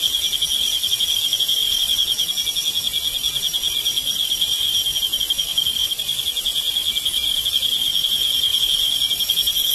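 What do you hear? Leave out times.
Crickets singing in chorus, many overlapping into one steady, high-pitched trill, with a fainter high hiss above it.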